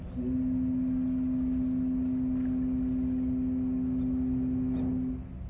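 A ship's horn sounding one long, steady blast of about five seconds, starting about half a second in, over a low rumble.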